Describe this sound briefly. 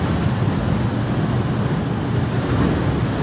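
Sea surf breaking on rocks.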